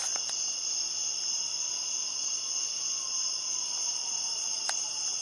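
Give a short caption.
Crickets chirping in a steady, high-pitched night chorus.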